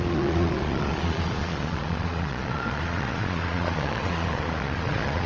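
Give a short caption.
Steady urban ambience: a continuous low hum of road traffic with no distinct events, only faint short sounds here and there in the mix.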